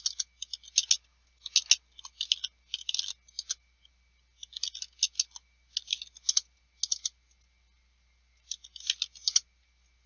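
Computer keyboard being typed on in short bursts of keystrokes with pauses between, over a faint steady low hum; the typing stops about nine seconds in, leaving a few stray clicks.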